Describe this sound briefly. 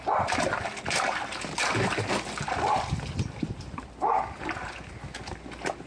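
Water splashing and sloshing irregularly in a tub of foamy bathwater as capuchin monkeys move about in it and are scrubbed by hand.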